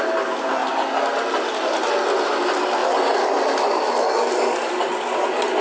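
Small electric motor of a toy Christmas train whirring steadily as the train runs round its track, with a rattle of plastic wheels and scattered clicks at the rail joints. It gets a little louder about three and a half seconds in as the train passes close by.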